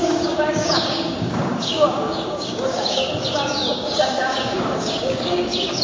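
Hoofbeats of ridden Akhal-Teke horses moving on the soft sand footing of an indoor arena, mixed with indistinct voices.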